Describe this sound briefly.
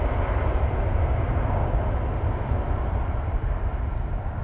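Airbus A350's Rolls-Royce Trent XWB turbofan engines at takeoff power during the takeoff roll. A steady jet roar fades slowly as the aircraft moves away down the runway.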